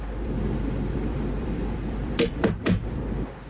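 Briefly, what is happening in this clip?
Sharp clicks and taps of tarot cards being handled and set down on a table.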